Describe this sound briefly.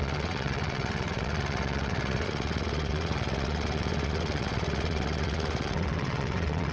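Tecumseh 5 hp single-cylinder engine of a 1963 Atco lawn mower running steadily, with a few abrupt shifts in its level and tone.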